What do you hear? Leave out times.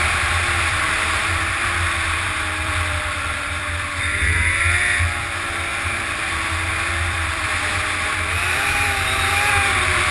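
Yamaha SXR 700 snowmobile's three-cylinder two-stroke engine running at a steady pitch while cruising.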